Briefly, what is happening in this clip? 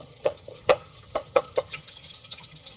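Minced garlic and sliced onion stir-frying in hot oil in a deep pot.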